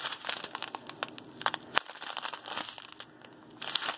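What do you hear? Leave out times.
Small plastic bags of resin diamond-painting drills crinkling and rustling as they are handled and shuffled between the fingers, in irregular on-and-off bursts of crackle.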